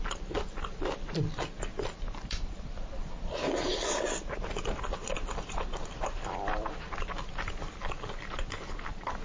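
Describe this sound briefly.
Close-miked crunching and chewing of kkakdugi (cubed radish kimchi).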